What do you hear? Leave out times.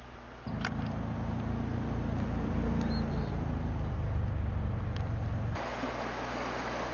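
Steady outdoor rushing noise that switches abruptly in loudness several times.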